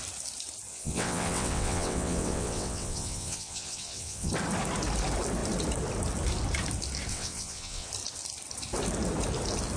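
Steady heavy rain, a dense even hiss, with a low rumble underneath that drops away briefly twice.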